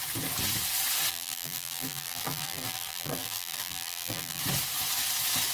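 Julienned potatoes sizzling in a nonstick frying pan while a wooden spatula stirs and tosses them, with a steady hiss and short scrapes and taps of the spatula on the pan about two or three times a second.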